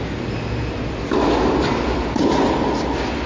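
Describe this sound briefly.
Tennis ball being struck by rackets and bouncing on the court during a rally.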